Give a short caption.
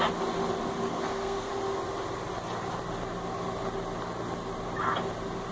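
Diesel-electric locomotive engine idling: a steady hum, heard from inside the cab.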